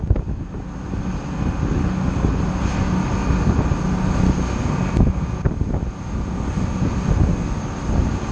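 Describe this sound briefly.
A boat's engines drone steadily while under way, with wind buffeting the microphone and the rush of the wake behind the stern.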